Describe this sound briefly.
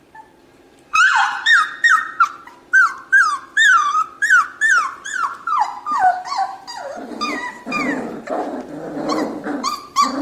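German shorthaired pointer puppies yelping.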